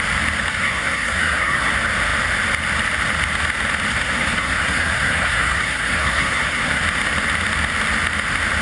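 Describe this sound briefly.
Steady, unchanging rush of airflow and engine drone from a light single-engine propeller airplane in flight, picked up by a camera mounted outside on the airframe, so wind on the microphone dominates.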